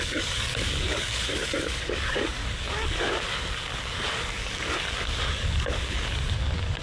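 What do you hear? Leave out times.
Garlic and red chilli paste sizzling in hot oil in a clay pot, with a spatula scraping and knocking against the pot as it is stirred.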